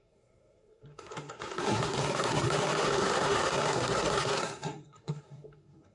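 Sewing machine stitching a seam through cotton nighty fabric in one continuous run of about three and a half seconds. It starts a little over half a second in and stops about four and a half seconds in, followed by a couple of light clicks.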